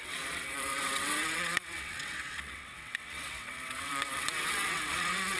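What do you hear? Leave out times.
125 cc two-stroke motocross bike engine revving hard and repeatedly rising and falling in pitch through the gears and turns while racing on a dirt track, with bumps and knocks from the track.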